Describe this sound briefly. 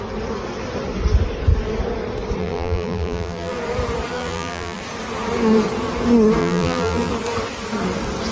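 Honeybees buzzing around an opened Langstroth hive: a faint steady hum.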